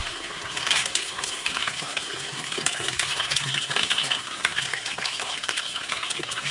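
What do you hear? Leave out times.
Water sloshing and splashing as black beans are rubbed clean by hand in a wooden bowl of water.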